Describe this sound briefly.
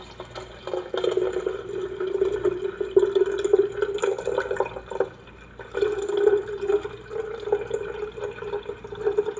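Blended lemon and mint juice pouring in a stream through a fine-mesh strainer into a glass pitcher, splashing and trickling for over half the clip.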